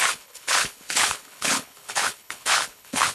Footsteps Dirt Road 1
Footsteps in dirt.